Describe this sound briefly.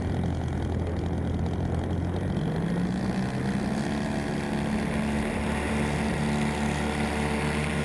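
An RC model airplane's motor and propeller, heard from on board, running steadily at low throttle as it taxis.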